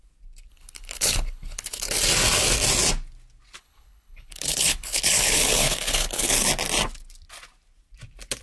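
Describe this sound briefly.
Velcro (hook-and-loop) circles being peeled one after another off a hook-and-loop board.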